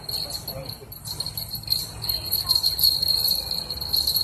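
Insects trilling steadily, a high continuous buzz that pulses rapidly without a break.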